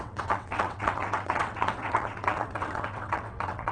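Congregation clapping hands: many quick, overlapping claps for a few seconds.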